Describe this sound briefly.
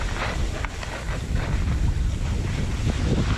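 Wind buffeting a GoPro action camera's microphone during a downhill ski run, a steady low rumble, with the hiss and scrape of skis sliding over packed, tracked snow that grows louder in stretches.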